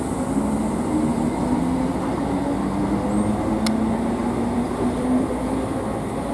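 Greater Anglia Class 321 electric multiple unit running slowly through the platform: a steady rumble of wheels and running gear with a wavering electrical hum. A single sharp click comes about three and a half seconds in.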